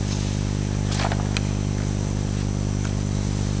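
Steady low electrical hum over faint hiss, with a brief soft rustle a little over a second in and a couple of faint clicks.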